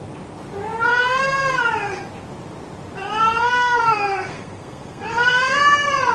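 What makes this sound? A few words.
cat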